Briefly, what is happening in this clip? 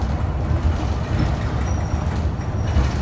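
New Flyer Xcelsior XD60 articulated diesel bus on the move: a steady low engine and road rumble, with occasional knocks and rattles.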